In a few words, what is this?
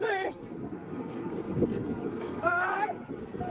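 rumble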